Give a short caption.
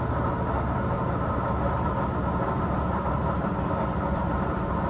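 Diesel railcar of the Tenryu Hamanako Railroad running steadily on the line: the engine and the wheels on the rails heard from inside the car, at an even level.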